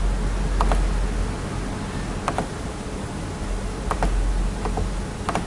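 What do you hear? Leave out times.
Computer mouse clicking: about a dozen sharp clicks at irregular intervals, several in quick pairs, over a low steady hum.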